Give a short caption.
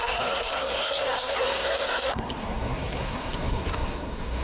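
Steady mechanical whirring with scattered high squeals and no low end.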